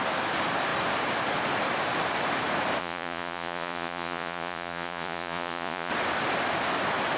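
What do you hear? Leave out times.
Small creek tumbling down a rocky cascade, a steady rush of water.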